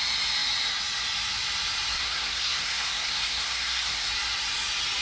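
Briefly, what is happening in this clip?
Venturi-type coolant vacuum filler driven by shop compressed air, giving a steady, obnoxious hiss as it pulls vacuum on the cooling system.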